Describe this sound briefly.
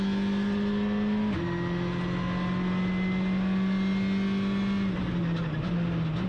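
Skoda Fabia Rally2's 1.6-litre turbocharged four-cylinder engine heard from inside the cockpit at full stage pace.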